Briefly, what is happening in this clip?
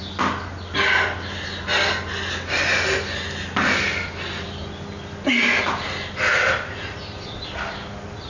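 A woman breathing hard through a squat-and-kick exercise: about ten sharp, forceful exhalations at irregular intervals. A couple carry a short voiced grunt.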